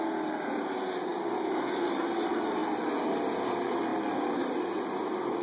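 A pack of Sportsman stock cars racing past at speed: many engines running hard together in a steady, loud drone, their overlapping engine notes shifting in pitch as the cars go by.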